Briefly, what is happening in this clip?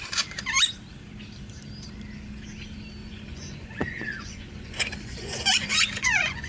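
Great-tailed grackle calls: scattered sharp chirps and falling whistles.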